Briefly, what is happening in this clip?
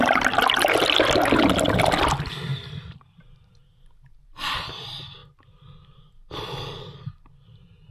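Muffled water noise heard through an underwater camera.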